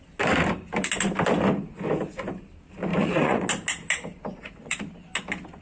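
Hard plastic toy excavator clattering as a baby handles it against a plastic truck-bed liner: rough scrapes and rattles in the first half, then a quick run of sharp clicks and knocks.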